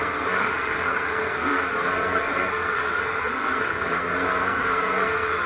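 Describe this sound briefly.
Off-road vehicle's engine running while driving along a dirt track, its note rising and falling slightly, over a steady rush of wind and tyre noise.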